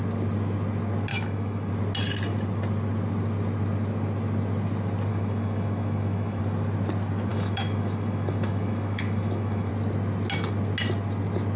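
A metal spoon clinking against a plate while eating rice, about six short, sharp clinks a few seconds apart, two close together about one and a half seconds in and four in the second half. A steady low hum runs underneath.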